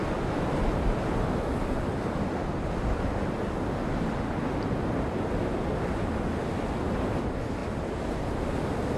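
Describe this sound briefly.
Heavy ocean surf breaking in a gale, with strong wind rushing and buffeting the microphone.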